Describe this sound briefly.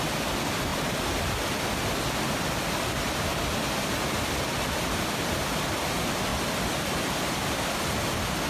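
Mountain river rushing over rocks and over the steps of a concrete check dam: a steady, even rush of white water at close range, with no change throughout.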